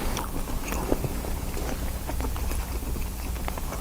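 A man chewing a mouthful of seafood pasta with his mouth closed: faint, irregular wet clicks of chewing over a steady low hum.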